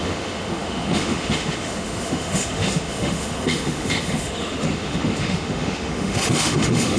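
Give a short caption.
Hiroshima Electric Railway streetcar rolling past, its wheels clacking over rail joints.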